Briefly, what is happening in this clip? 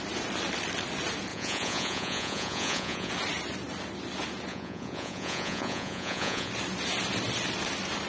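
Plastic courier mailer and bubble wrap crinkling and rustling as a parcel is opened by hand, with a couple of sharp knocks.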